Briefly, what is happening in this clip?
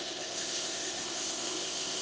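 Cook's AC36 band sawmill running steadily as its engine-driven head and band blade travel the length of a cant sawing boards.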